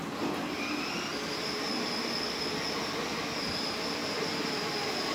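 Electric motor and gearbox of a battery-powered ride-on toy car whining steadily as its plastic wheels roll over a hard floor, the whine setting in under half a second in.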